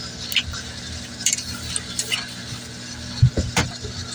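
A few light clicks and knocks as wooden-stocked Daisy Red Ryder BB guns are handled and moved on a cloth-covered surface, with a soft knock about three and a half seconds in followed by a sharper click.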